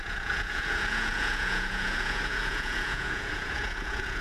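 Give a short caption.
Go-kart engine running hard on track, its pitch rising and falling as the kart accelerates out of corners and slows into them, heard from the driver's seat.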